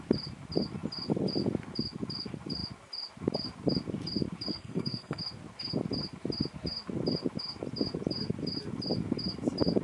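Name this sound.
insect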